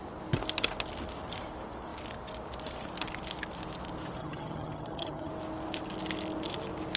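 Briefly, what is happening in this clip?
Wet clay-and-straw daub being squeezed and smoothed by hand into a wattle wall: faint squishes and crackles.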